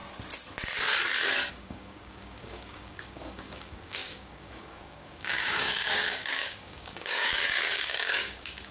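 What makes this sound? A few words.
packing tape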